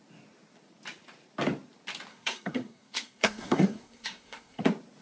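A cat leaping at a wall and scrabbling against it, its body and paws knocking on the wall: about ten sharp, irregular thumps over a few seconds.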